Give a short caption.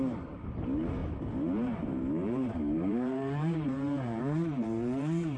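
Yamaha YZ250 two-stroke dirt bike engine being ridden hard.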